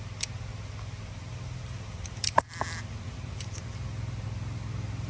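A few sharp clicks and knocks from hands working a removed AC contactor and its parts. The loudest comes just under two and a half seconds in. Under them runs a steady low hum.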